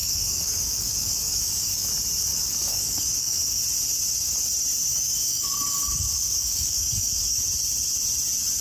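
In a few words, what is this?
cicadas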